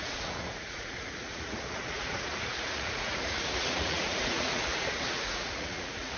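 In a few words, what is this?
ocean waves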